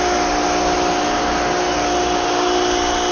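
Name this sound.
pressure washer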